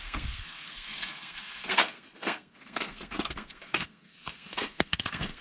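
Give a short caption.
Footsteps and rustling of a person moving about in a tent doorway on snow, with scattered sharp clicks and knocks.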